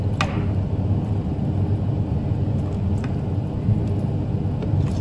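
Metal ladle stirring soup in a stainless steel pot, with a few light clinks of the ladle against the pot over a steady low hum.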